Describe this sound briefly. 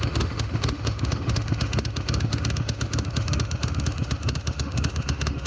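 Custom chopper's 113ci V-twin engine being started.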